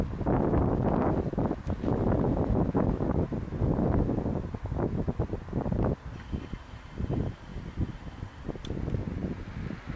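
Wind buffeting the microphone of a bicycle-mounted camera while riding, gusting louder through the first six seconds and easing after, over the sound of road traffic.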